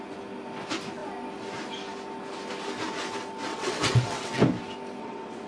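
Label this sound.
room noise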